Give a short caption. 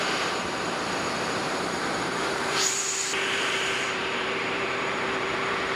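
Ship's engine-room diesel machinery running loudly and steadily, with a constant whine over the noise.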